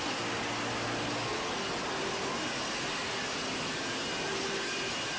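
F-35B STOVL jet in a vertical-landing hover, its F135 engine and lift fan making a loud, steady jet noise with a faint high whine.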